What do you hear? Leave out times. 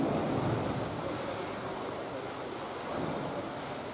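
Rushing, splashing water.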